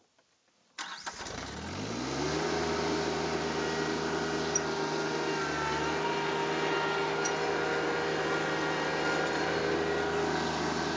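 TYM T25 compact tractor's Yanmar diesel engine and PTO-driven Baumalight MP348 forestry mulcher starting up again after the mulcher was stopped by a stump. It comes in suddenly about half a second in, rises in pitch for about a second and a half as it spins up, runs steady, then winds down near the end.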